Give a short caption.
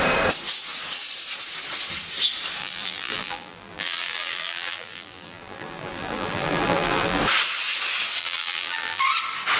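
Liquid silicone injection molding machines working.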